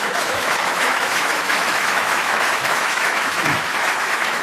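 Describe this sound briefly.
A large theatre audience applauding steadily.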